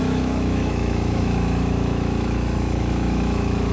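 Boat motor running steadily at an even pitch, with a hiss of wind and water over it.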